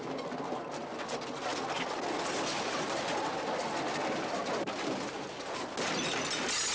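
Clattering commotion, with a louder crashing burst about two-thirds of the way through.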